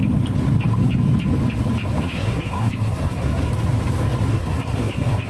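Small engine running steadily at idle, over which a high-pitched ticking repeats several times a second, pausing for about two seconds mid-way.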